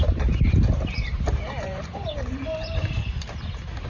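Horse's hooves thudding on packed dirt at a walk, an uneven run of soft hoofbeats.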